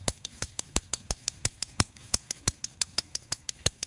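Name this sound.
gas engine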